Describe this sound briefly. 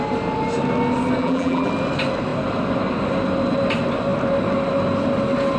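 Electric tram running along its track, heard from inside the driver's cab.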